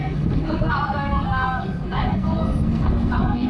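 Autograss race cars' engines running and revving as the pack races on a dirt track, with a steady low engine note that rises slightly near the end. Voices are heard over the engines.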